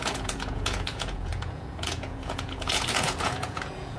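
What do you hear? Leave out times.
Crinkling and crackling of a plastic snack bag of raw pumpkin seeds being handled, opened and reached into.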